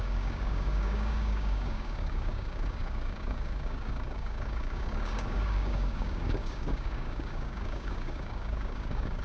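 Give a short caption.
SsangYong Actyon Sports 4x4 ute driving slowly over a stony riverbed: steady low engine rumble and tyre noise on the gravel, with a few sharp knocks.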